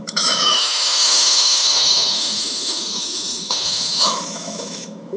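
Aerosol can of whipped cream spraying straight into the mouth in one long hiss of about four seconds, which weakens briefly before it stops.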